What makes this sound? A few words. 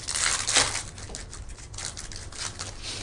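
card pack wrapper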